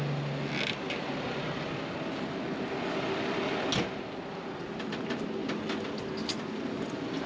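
Tractor engine running as it drives off, with a sharp knock about three and a half seconds in and a few lighter clicks and clatters near the end.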